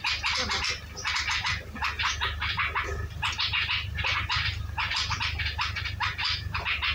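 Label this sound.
bird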